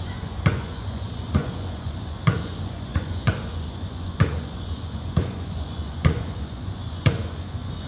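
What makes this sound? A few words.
basketball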